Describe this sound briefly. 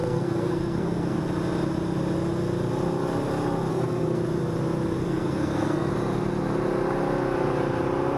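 Side-by-side UTV's twin-cylinder engine running hard on a dirt trail. Its pitch rises and falls repeatedly with the throttle, over a steady low rumble.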